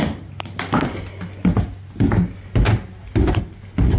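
Footsteps thudding down bare wooden stair treads, about six steps at a steady walking pace of roughly one every half second.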